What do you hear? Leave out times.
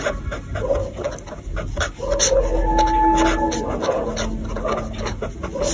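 Pen writing on paper: faint scratching in many short strokes.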